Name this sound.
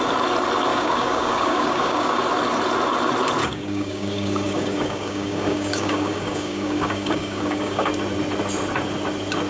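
washing machine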